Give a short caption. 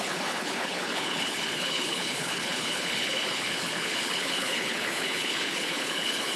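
Deutsche Reichsbahn class 50 two-cylinder 2-10-0 steam locomotive working hard close by with a passenger train: loud, dense exhaust noise, with a thin high squeal joining in as the coaches pass.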